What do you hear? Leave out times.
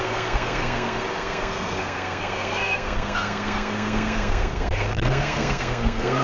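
Lifted Toyota 4Runner's engine running under load as it crawls over rocks.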